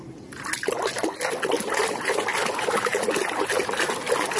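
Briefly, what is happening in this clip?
A hand sloshing and splashing plastic toys around in a tub of muddy water to wash them.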